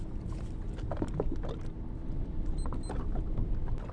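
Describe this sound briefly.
Small fishing boat's engine running with a steady low rumble, with wind and water noise and occasional knocks on board.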